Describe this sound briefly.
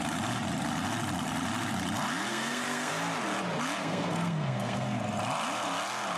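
Mega mud truck's engine running hard on a race run.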